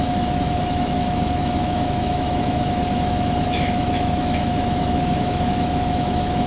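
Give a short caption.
MAN 18.220LF bus's six-cylinder diesel engine idling steadily while the bus stands still, heard from inside the passenger saloon, with a steady high whine running over the low rumble.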